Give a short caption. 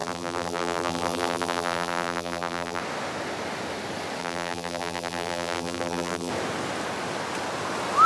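Ocean surf breaking on a sandy beach.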